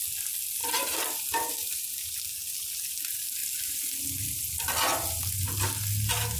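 Burgers and onions sizzling on a Blackstone flat-top griddle, with a metal spatula scraping across the griddle and turning the onions, in a short stroke about half a second in and several more toward the end.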